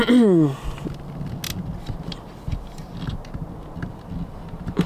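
A short vocal sound falling in pitch, like a murmured 'hmm', near the start, followed by quiet hand handling with a few small sharp clicks as grafting materials are worked.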